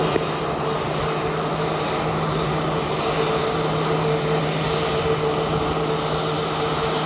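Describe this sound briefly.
Boeing 737 MAX 8's CFM LEAP-1B turbofan engines running at taxi thrust: a steady jet whine and hum.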